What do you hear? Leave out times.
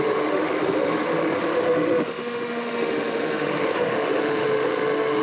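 Immersion blender running in a pot of cooked strawberries and rhubarb, purée-ing the fruit.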